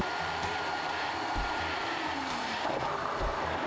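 Steady rushing noise of a jet airliner, with a faint high whine that sinks slightly in pitch.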